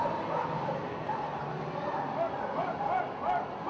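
Pit bull yipping and whining in short high calls, several a second, over a background of voices.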